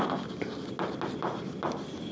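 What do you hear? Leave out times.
Chalk writing on a blackboard.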